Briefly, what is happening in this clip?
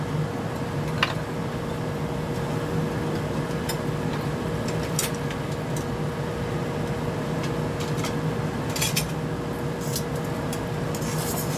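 Water at a rolling boil in a stainless steel pot on a gas stove, a steady hiss with a constant hum beneath it.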